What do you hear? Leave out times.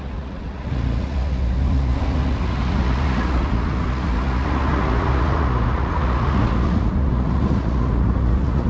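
Road traffic at a city junction.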